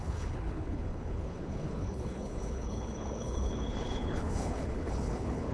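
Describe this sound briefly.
Subway train running through a tunnel, a heavy steady rumble.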